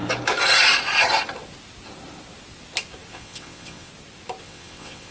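A small laser being fitted onto the steel support bar of a Tormek sharpening machine by hand: a rubbing, scraping sound of metal parts for about a second and a half, then quiet with a few faint clicks.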